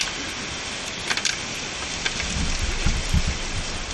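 A hand spray bottle squirting cleaner, a couple of short hisses about one and a half seconds in, then low rumbling thumps of handling noise for the second half.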